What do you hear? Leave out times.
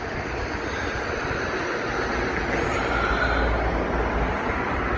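Steady outdoor seafront background noise, a low rumble under a soft hiss.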